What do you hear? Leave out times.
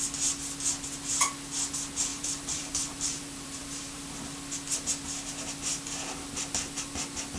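Felt-tip pen scratching across paper in quick runs of short strokes, with short pauses between runs. A steady low hum lies underneath.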